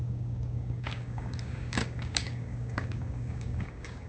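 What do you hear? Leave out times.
Snack bag of pretzels crinkling and rustling in scattered small crackles as a hand reaches in and rummages for pretzels.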